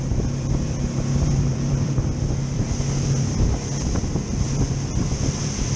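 Twin outboard motors running at speed on an aluminium center-console boat: a steady low engine drone under rushing wake water and wind buffeting the microphone. It cuts off suddenly near the end.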